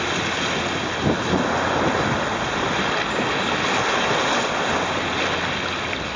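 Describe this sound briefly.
Strong wind buffeting the microphone over waves washing against the shore, a steady rushing noise.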